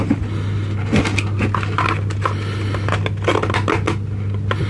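Small clicks, knocks and scrapes of a BBC micro:bit circuit board being pressed and worked into a 3D-printed plastic housing by hand, with a quick run of clicks about three and a half seconds in. A steady low hum runs underneath.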